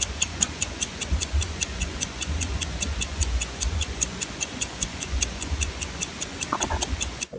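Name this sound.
watch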